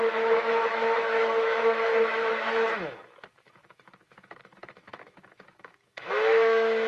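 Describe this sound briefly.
Immersion stick blender running in soap batter that has reached a thin-pudding trace, with a steady motor whine.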